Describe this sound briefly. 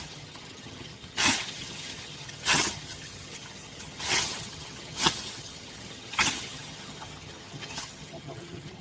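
A long-handled brush hook chopping and swishing through the undergrowth and leafy stems under a cashew tree while the brush is cleared.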